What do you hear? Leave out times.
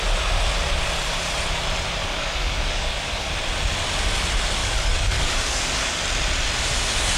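Airbus A320 jet engines.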